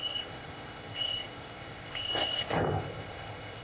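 Heat press timer beeping three times, two short beeps and then a longer one, signalling the end of the timed application. Right after, a sharp clack as the sports ball heat press's platen is released and lifted off the ball.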